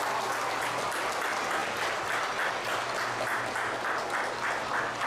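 Crowd of schoolchildren and staff applauding; from about a second and a half in the clapping falls into a steady rhythm of about three claps a second.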